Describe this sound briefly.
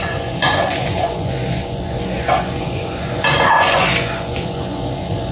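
A metal spoon scraping and clinking in the cups of an unniyappam pan as cooked appams are lifted out one by one: scattered short scrapes and clicks.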